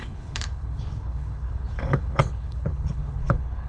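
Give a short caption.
Metal parts clinking and scraping on a workbench over a steady low hum.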